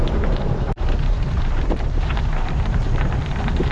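Wind buffeting the microphone while a Canyon Grail gravel bike rolls downhill over a gravel trail, its tyres and frame rattling with many small clicks and knocks. The sound drops out for an instant about a second in.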